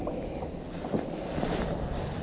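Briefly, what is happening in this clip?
Wind noise on the microphone and water movement around a small fishing boat, with a few light knocks.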